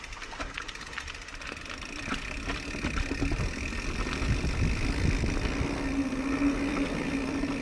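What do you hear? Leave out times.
Mountain bike descending a dirt forest singletrack: tyres rolling and crunching over dirt, rocks and roots, with the bike rattling and clicking over bumps.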